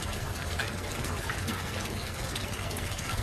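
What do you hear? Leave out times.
Steady trickling, rushing water noise with a low hum underneath.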